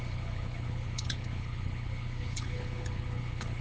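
Room tone: a low, steady hum with three faint clicks spread through it.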